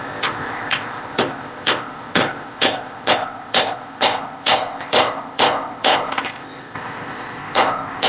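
Hammer striking a steel punch tool seated in a spark plug hole, about two sharp blows a second, each with a short metallic ring. The blows expand the knurled end of a threaded spark plug insert so it bites into the cylinder head. They stop for about a second past the middle, then resume at the same pace.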